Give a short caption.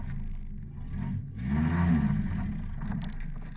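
Opel Corsa autocross car's engine heard from inside its stripped, caged cabin, revving up and falling back as the driver accelerates and lifts off.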